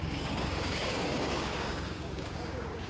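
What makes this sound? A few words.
ocean waves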